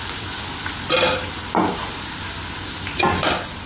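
Bitter gourd pieces frying in mustard oil in a karahi with a steady low sizzle, while a wooden spatula stirs and scoops them, scraping and knocking against the pan a few times: once about a second in, again a moment later, and in a short cluster near the end.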